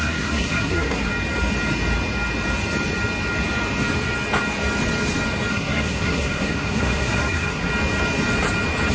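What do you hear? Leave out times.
Double-stack intermodal freight cars rolling past at a grade crossing: a steady, heavy rumble of steel wheels on the rails. A few steady high tones sit above the rumble.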